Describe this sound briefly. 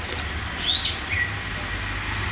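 Outdoor ambience: small birds chirping on and off over a steady low rumble.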